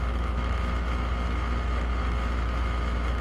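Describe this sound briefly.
Air conditioner running at level three: a steady deep hum with a faint steady whine above it.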